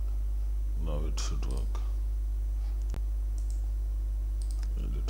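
Several computer mouse clicks over a steady low hum, with brief muttered speech about a second in and again near the end.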